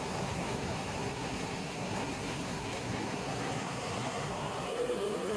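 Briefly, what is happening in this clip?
Rogue River rapids: white water rushing over rock ledges in a loud, steady rush.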